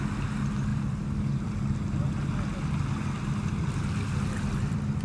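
Steady low drone of a running motor, with wind buffeting the microphone.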